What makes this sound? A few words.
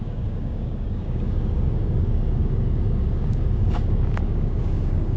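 car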